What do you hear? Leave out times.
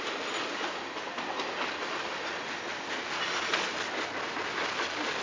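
Mixed freight train of boxcars and tank cars rolling past close by: a steady rumble and rattle of steel wheels on the rails, with scattered sharp clacks.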